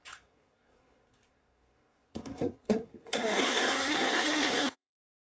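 Electric Jack LaLanne juicer motor running at full speed for about a second and a half, then stopping dead. Before it start there are a few knocks and clicks of handling.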